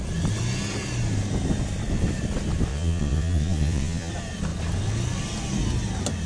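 Small fishing boat's engine running steadily, with a wavering low hum. A few light clicks, one sharp click near the end.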